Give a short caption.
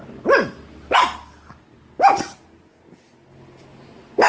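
A Pekingese dog barking: about six short, sharp barks at uneven intervals.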